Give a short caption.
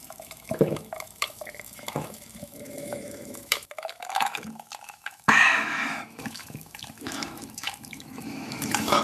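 Close-up mouth sounds of a man drinking water from a glass: repeated gulps and swallows with small wet clicks.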